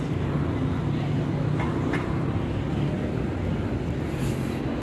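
Steady rumble of city street traffic, engines running on a busy road, with a short hiss near the end.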